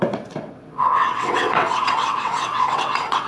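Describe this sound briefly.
Metal spoon clicking, scraping and clinking against a ceramic bowl and a plastic tub as thick Greek yogurt is spooned into the bowl.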